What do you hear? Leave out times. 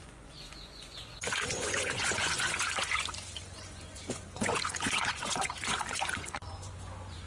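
Water splashing and trickling in a steel basin as whole squid are rinsed by hand.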